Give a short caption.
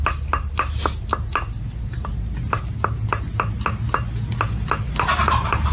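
Knife chopping garlic cloves on a round wooden chopping board.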